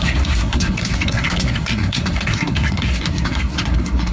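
Cabin noise of a Boeing 737-800 rolling out on the runway after landing: a loud, steady deep rumble from the airframe and engines, with rapid irregular clicks and rattles from the cabin over it.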